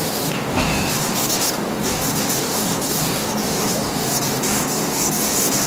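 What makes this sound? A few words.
chalkboard eraser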